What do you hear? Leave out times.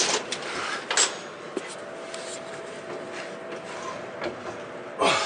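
Heavy metal parts being pried and shifted: scraping and clunking in several separate bursts.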